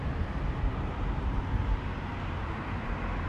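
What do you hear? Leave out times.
Outdoor road traffic.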